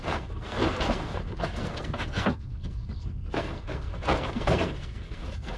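Stiff sailcloth of a torn foresail rustling and crackling in irregular bursts as it is gathered and folded by hand, with one sharper snap about two seconds in.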